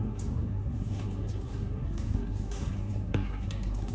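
Steady low hum with scattered light clicks and taps of food and things being handled at a dining table. One slightly louder knock comes about three seconds in.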